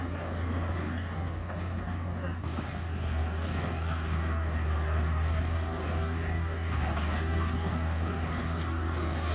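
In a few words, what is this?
diesel engine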